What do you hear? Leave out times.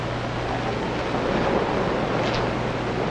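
Steady hiss with a faint low hum from an old film soundtrack, with no other sound of note.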